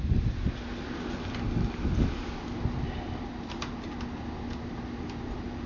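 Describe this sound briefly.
A steady low hum and rumble, with a few light clicks of small hardware and tools being handled while fasteners are fitted under the car.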